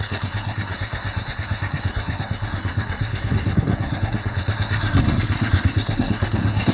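Suzuki engine of a Chinese 250cc liquid-cooled ATV idling with an even, rapid beat and a little rattle, which the owner thinks may call for a valve adjustment. It gets slightly louder about five seconds in.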